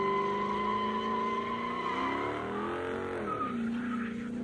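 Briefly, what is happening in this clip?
A car spinning donuts, its tyres squealing and skidding while the engine revs up and down over and over.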